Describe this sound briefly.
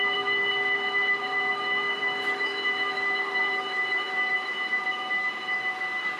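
Dutch AHOB level-crossing warning bells ringing steadily and continuously while the half-barriers lower.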